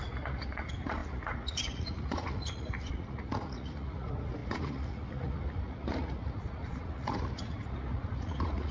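Tennis rally on a hard court: irregular sharp pops of rackets striking the ball and of the ball bouncing, over a steady low rumble.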